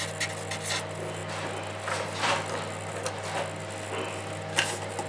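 Marker pen writing on paper: faint, irregular scratchy strokes over a steady low hum.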